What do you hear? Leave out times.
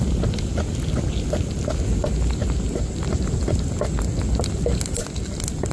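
Repeated chopping.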